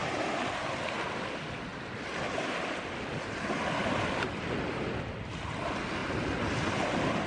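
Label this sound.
lake waves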